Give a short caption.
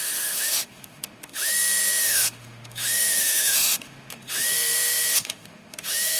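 Small cordless power tool with a socket running the flange nuts of a freewheeling hub snug.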